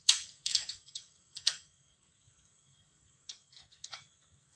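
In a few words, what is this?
power drill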